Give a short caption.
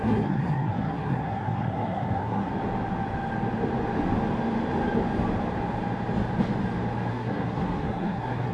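Running noise of a JR East 209 series (2100 subseries) electric multiple unit heard from inside the passenger car: a steady rumble of wheels on rail with motor and gear hum between stations.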